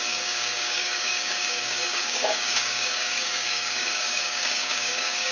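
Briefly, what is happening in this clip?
iRoaster 600 coffee roaster running, with beans tumbling in its drum: a steady whir of motor and fan with a faint steady hum, and a few scattered sharp clicks.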